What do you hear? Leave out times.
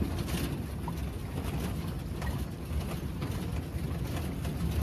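A car's engine running and a bumpy dirt road heard from inside the cab as it drives: a steady low rumble, with scattered knocks and rattles from the body over the ruts.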